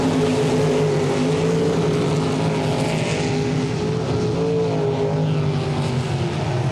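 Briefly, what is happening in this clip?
305 winged sprint cars' V8 engines running at racing speed, a loud, unbroken engine note whose pitch wavers slightly as the cars go around the track.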